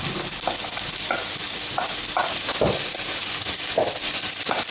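Diced onions sizzling in hot olive oil in a frying pan, with a series of light taps as a wooden spoon scrapes them off a plate into the pan. The sound stops abruptly near the end.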